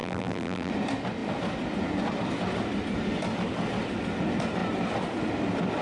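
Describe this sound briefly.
Passenger coaches running through a station at speed: a steady rumble with wheels clicking over rail joints.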